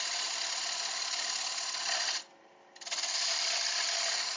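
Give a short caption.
Wood lathe running with a turning tool cutting the bottom of a spinning maple platter: long continuous hissing cuts broken by short pauses, over the lathe's steady hum.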